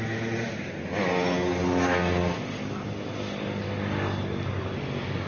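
An engine running steadily, growing louder for about a second and a half starting just over a second in, then easing back.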